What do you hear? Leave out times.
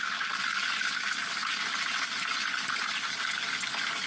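Whole dorado fish deep-frying in a pan of hot oil: a steady sizzle thick with fine crackling.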